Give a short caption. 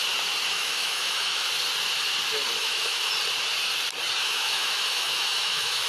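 Steady insect chorus, a continuous high hiss with faint held tones, over wetland ambience.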